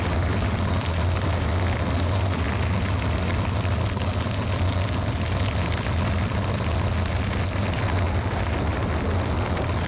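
Vehicle driving along a gravel-surfaced road: a steady low rumble of engine and tyres.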